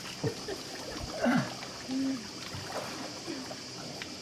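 Water splashing and sloshing around people wading and swimming in a lake, with short snatches of voices.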